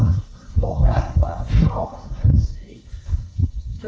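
Speech: a person talking in a meeting, the words not clear.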